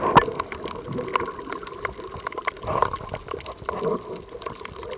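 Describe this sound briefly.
Water heard from underwater.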